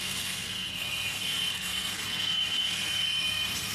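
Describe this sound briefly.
An electric cutting saw runs with a steady high whine.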